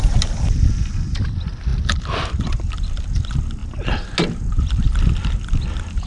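Low, uneven rumble of wind and water around a small boat on open water, with a few scattered sharp ticks and knocks.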